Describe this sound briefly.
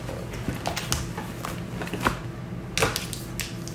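Items being packed into a tote bag: rustling and shuffling, with a few sharp knocks as things are set down.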